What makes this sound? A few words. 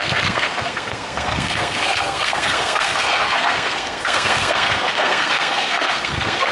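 water splashing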